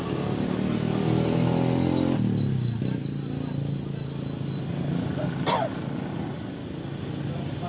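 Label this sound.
motorcycle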